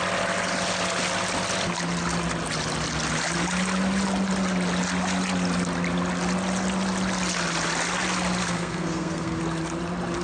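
Distant motorboat engine droning, its pitch drifting and rising for a while about three seconds in, over waves lapping against shoreline rocks.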